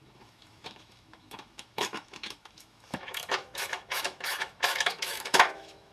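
Hand work on a motorcycle's parts under the seat: a run of irregular metallic clicks and rattles, mostly in the middle of the stretch, with the loudest click about five and a half seconds in.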